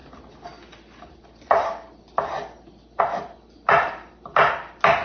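Knife slicing mushrooms on a wooden cutting board: six cuts, about one every two-thirds of a second, starting about one and a half seconds in.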